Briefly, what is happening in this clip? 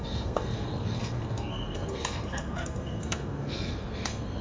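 Sulphur-crested cockatoos clicking in the background.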